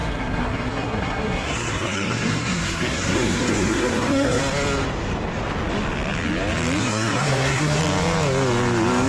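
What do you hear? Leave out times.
KTM 250 two-stroke motocross bike's engine running under hard throttle, its note climbing and falling again and again as the rider accelerates, shifts and rolls off around the track.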